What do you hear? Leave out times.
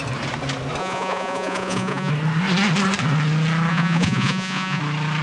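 Rally car at full throttle, its engine climbing in pitch and stepping down several times as it shifts up through the gears, loud as it comes close.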